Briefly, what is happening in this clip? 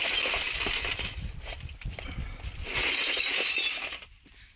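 Shattered picture-tube glass inside a smashed Akai CRT television crunching and clinking as a rock is ground and shoved around among the shards, in two spells.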